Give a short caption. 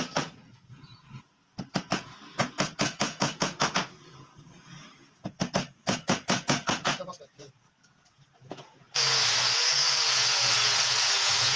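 Three bursts of quick hammer taps on a particle-board bed panel.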